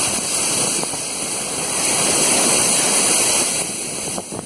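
Ocean surf breaking and washing up a sandy beach, with wind on the microphone. The wash swells to a peak about halfway through and falls away near the end.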